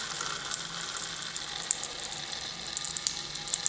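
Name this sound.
urination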